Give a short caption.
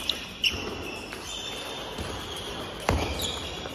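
Table tennis balls clicking off rackets and the table in quick, irregular rallies, with overlapping hits from more than one table in a large echoing hall.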